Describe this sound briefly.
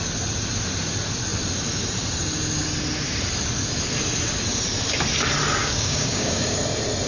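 Gravity-feed airbrush spraying paint: a steady hiss of compressed air that wavers in strength as the trigger is worked.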